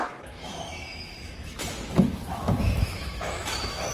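A sharp hit with a brief ringing tail just after the start, then a low rumble and a few dull thumps and knocks, like handling noise around a vehicle door.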